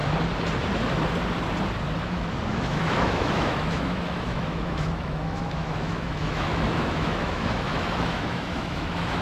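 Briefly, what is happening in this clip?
Small waves washing up on a sand beach.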